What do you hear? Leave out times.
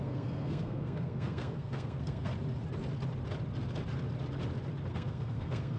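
Roller coaster train being hauled up its chain lift hill.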